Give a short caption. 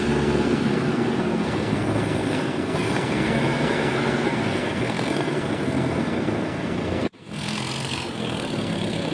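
Forklift engine running as the forklift moves loaded pallets around the yard.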